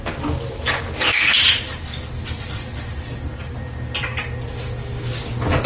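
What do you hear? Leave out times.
Knocks and clatter from a toilet being cleaned by hand.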